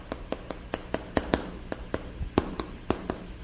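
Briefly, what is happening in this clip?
Chalk writing on a chalkboard.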